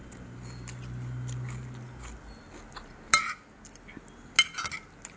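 A metal spoon clinking against a ceramic plate of larb moo (minced pork salad) as a mouthful is scooped up: a few sharp, ringing clinks in the second half. A low steady hum fills the first two seconds.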